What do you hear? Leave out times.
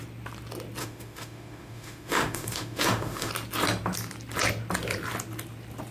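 Slime with foam beads being squeezed and kneaded by hand in a glass dish: irregular wet clicks, pops and crunches.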